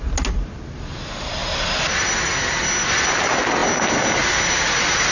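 A sharp click, then a Dyson V6 cordless stick vacuum running with a steady high whine. It gets louder about halfway through as the soft roller floor head sweeps debris off a hard floor.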